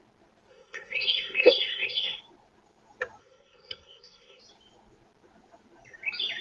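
A songbird singing two short phrases of quick, repeated downslurred notes, a few seconds apart, with a few sharp taps in between.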